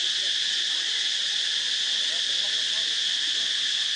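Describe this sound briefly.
Steady insect chorus: an unbroken, high-pitched drone that holds at an even level throughout.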